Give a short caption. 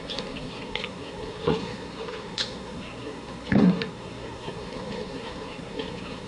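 Close-miked chewing of fried chicken wings, with wet mouth sounds.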